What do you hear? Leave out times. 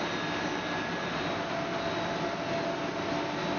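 UNISIG B700 BTA deep hole drilling machine running under cut: a steady, dense machining noise with faint steady whine tones.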